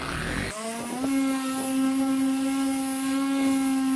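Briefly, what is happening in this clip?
Harbor Freight Chicago Electric 6-inch random orbital polisher buffing polish on a headlight lens.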